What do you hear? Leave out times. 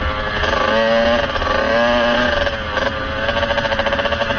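Kawasaki KX65's two-stroke single-cylinder engine running under riding load, its pitch repeatedly climbing and dropping as the throttle is opened and rolled off. Wind buffets the microphone throughout.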